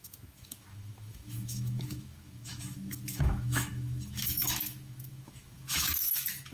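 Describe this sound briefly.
Metal dog tag on a collar jingling and clinking in several short bursts as the dog moves, with a low hum underneath.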